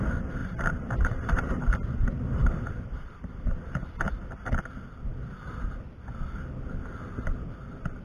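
Wind buffeting a body-worn camera's microphone, with footsteps and clothing and gear rustle as the wearer walks up concrete steps onto a wooden deck. A few sharp clicks come about half a second in and again around the middle.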